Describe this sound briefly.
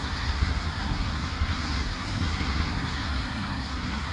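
Wind buffeting the microphone outdoors: a steady low rumble under a broad hiss.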